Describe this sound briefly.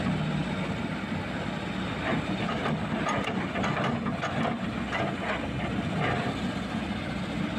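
Kobelco hydraulic excavator's diesel engine running under load as it digs and loads rock and mud, with repeated clattering of stones dropping into a steel dump-truck bed.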